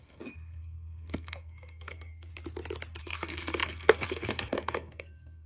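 Quick plastic clicking and crinkling as a baby bottle of breast milk is handled and shaken, loudest about two and a half to four and a half seconds in, over a low steady hum that starts about half a second in.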